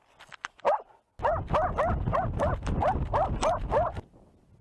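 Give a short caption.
A dog barking close to the microphone: two single sharp barks.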